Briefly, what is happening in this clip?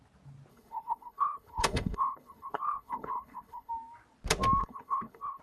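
A whistled tune, one clear tone wandering up and down between notes.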